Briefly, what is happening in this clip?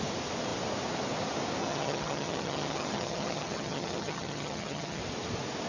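Heavy rain pouring down in a steady rushing hiss.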